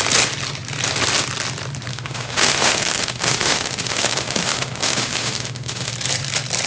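Clear plastic packaging bag crinkling and rustling as it is handled, in dense, irregular crackles.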